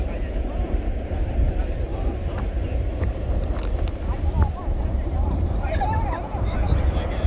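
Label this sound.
wind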